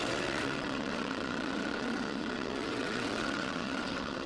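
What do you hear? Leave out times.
Beta RR 450 four-stroke single-cylinder enduro motorcycle engine running hard on a dirt trail, heard from the rider's seat, its revs rising and falling over and over with the throttle.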